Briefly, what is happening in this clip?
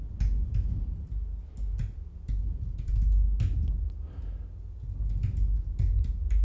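Typing on a computer keyboard: irregular keystrokes in quick runs, broken by short pauses.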